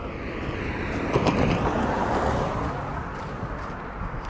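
A car passing by on the road: tyre and engine noise swells to a peak about two seconds in, then fades away.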